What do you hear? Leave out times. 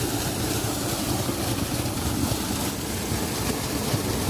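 Steady rushing of a shallow stream's running water.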